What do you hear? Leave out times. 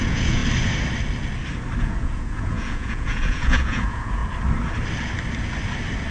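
Wind rushing over the camera microphone together with the rumble of mountain-bike tyres rolling over tarmac and a gravel track. The noise is steady.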